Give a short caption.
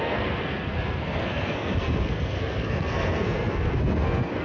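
Airbus A380 four-engine jet on landing approach passing low overhead. Its engine noise.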